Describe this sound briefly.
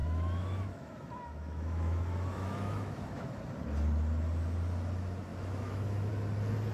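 Turbocharged diesel engine of an IMT 5136 tractor pulling hard under acceleration.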